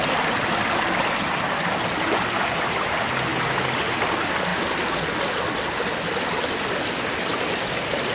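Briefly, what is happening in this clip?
Small shallow brook trickling and murmuring over stones and gravel, a steady rush of running water.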